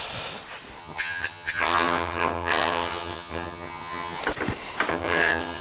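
Hand work on a steel truck frame rail: irregular metallic clinks and short scrapes, with brief ringing tones from the steel.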